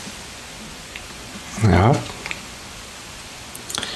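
Mostly quiet room tone, broken about halfway by a brief vocal sound from a person's voice, and near the end by faint clicks as the stiff pleated blind sample is handled.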